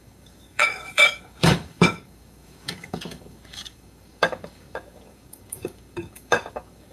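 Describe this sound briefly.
Kitchen utensils clinking and knocking.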